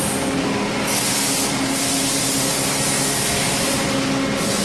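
Steady mechanical hum and rushing noise from running machinery, with an even low drone and no breaks.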